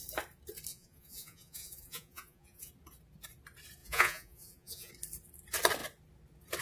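Broken pieces of gypsum drywall core being pulled off the paper facing by hand: a run of short crackling snaps and paper tears, the loudest about three and a half and five and a half seconds in.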